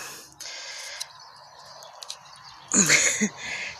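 A woman's breathy exhalation, then a short wordless voiced sound of effort about three seconds in, as she forces wire stakes into hard, dry soil, with a few faint clicks in between.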